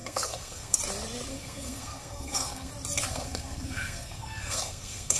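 Metal spatula scraping and stirring pieces of duck meat frying in spice paste in a metal wok, with sizzling under irregular scrapes about once a second.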